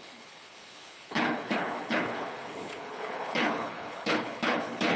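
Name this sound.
percussion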